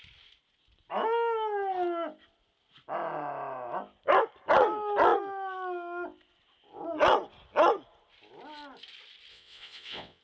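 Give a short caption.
Dog barking.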